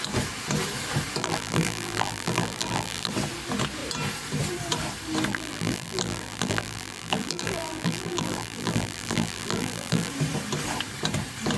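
King oyster mushrooms and vegetables stir-frying in a pan, tossed with two wooden spatulas: steady sizzling with rapid knocks and scrapes of the spatulas against the pan, dying down about half a second before the end.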